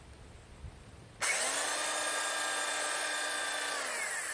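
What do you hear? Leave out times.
Corded belt sander running in four separate bursts as it bevels the top edges of wooden fence posts.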